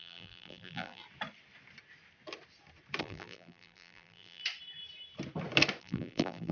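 Wires and test leads being handled on a tabletop: scattered clicks, knocks and rattles, busiest near the end. Two short high squeaks come at the start and again about four seconds in.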